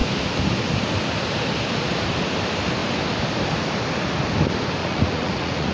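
Steady rushing of a glacial meltwater river, with a couple of brief low bumps of wind on the microphone about halfway through.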